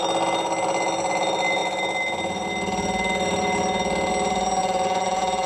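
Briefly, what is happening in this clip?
Milling machine's gear cutter cutting a tooth into a metal gear ring on a dividing head, with a steady metallic ringing over the rapid chatter of the cutter teeth.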